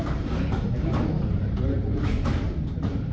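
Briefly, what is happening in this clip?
Indistinct talking, echoing in a large training hall, with a few short knocks.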